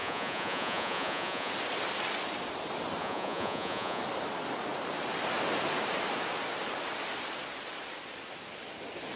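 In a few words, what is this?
ocean waves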